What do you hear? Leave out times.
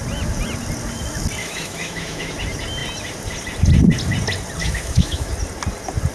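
Birds chirping in short repeated calls over a steady high insect hum in open bush.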